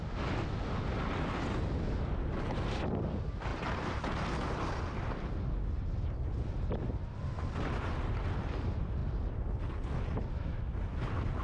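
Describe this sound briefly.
Wind buffeting a helmet-camera microphone during a fast powder ski descent, a steady low rumble.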